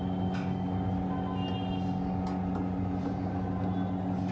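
A hand-held spark lighter clicking three times, about two seconds apart, at a gas-stove burner, over a steady low hum.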